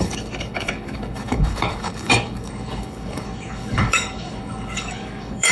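Metal fork scraping and tapping against a cast iron skillet as a slice of Dutch baby pancake is cut and lifted, with sharp clinks of the utensils on a ceramic plate, one about halfway through and two close together near the end.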